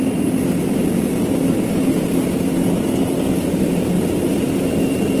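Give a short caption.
Air conditioning unit running: a steady mechanical hum and whir that holds at an even level without stopping.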